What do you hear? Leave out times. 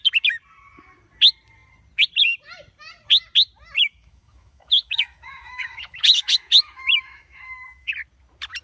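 Red-whiskered bulbul singing.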